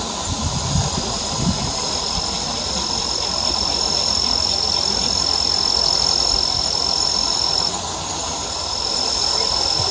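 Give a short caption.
An insect singing.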